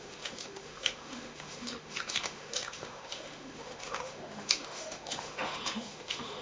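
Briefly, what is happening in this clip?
Eating sounds: a person chewing rice by hand-fed mouthfuls, with faint, irregular wet mouth clicks and smacks, and fingers mixing rice on a steel plate.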